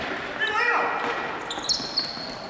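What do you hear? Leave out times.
Ball hockey play on a gymnasium's hardwood floor: sneakers squeaking in short high squeals, sharp clacks of sticks and ball, and players shouting, all echoing in the hall.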